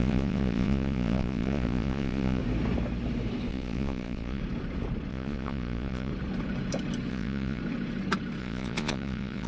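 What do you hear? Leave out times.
A 4x4 driving slowly along a rough gravel and stone track: a steady engine hum with the rumble and rattle of tyres over loose stones.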